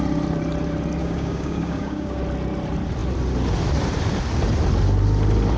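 Small boat's outboard motor running under way, with water rushing past the hull. The engine note shifts lower and a little louder about three and a half seconds in.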